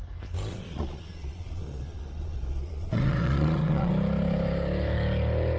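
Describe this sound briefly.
An off-road truck's engine runs as it ploughs through deep snow.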